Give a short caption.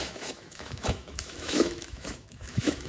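Thick glossy slime mixed with foam beads being squeezed, stretched and kneaded by hand, giving a dense run of small clicks, pops and sticky tearing sounds.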